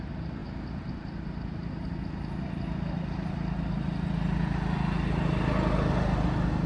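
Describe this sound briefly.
Motor vehicle engines running in the background: a low, steady rumble that swells and fades several times, like traffic passing.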